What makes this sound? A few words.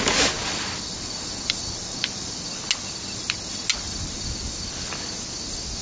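dry grass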